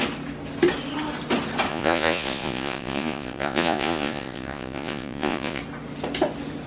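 Dishes and kitchenware knocking and clattering at a kitchen sink in irregular short knocks, over a steady low hum.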